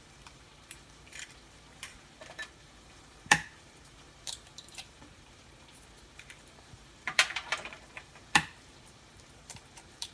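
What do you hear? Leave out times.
Eggs being cracked on the rim of a glass bowl.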